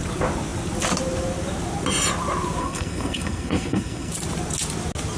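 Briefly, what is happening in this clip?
Knife cutting pork on a wooden chopping board: irregular knocks of the blade on the board, with a few louder chops.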